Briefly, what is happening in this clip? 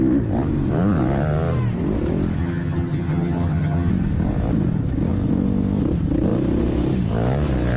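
KTM 450 SX-F single-cylinder four-stroke motocross engine running hard, its pitch rising and falling continuously as the throttle is worked on a lap of a sand track.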